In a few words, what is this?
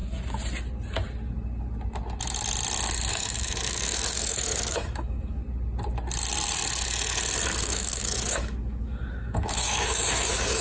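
tape runner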